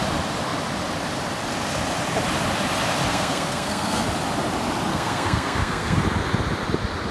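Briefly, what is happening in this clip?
Baltic Sea surf breaking and washing on a sandy beach as a steady rushing noise.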